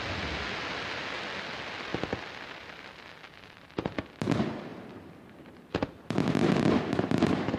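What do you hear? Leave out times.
Aerial firework shells bursting.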